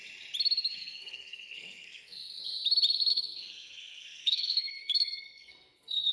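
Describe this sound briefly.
Canary singing.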